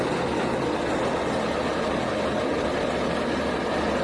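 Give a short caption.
Mini water-borehole drilling rig running, its drill rod turning down into the ground over a steady low engine hum.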